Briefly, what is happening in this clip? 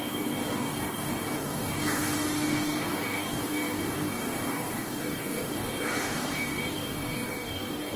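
A steel-bar induction hardening and tempering line running: steady, even machine noise with a low hum and a high whine of held tones.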